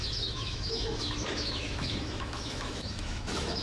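Small birds chirping repeatedly, short falling chirps, over a steady low rumble.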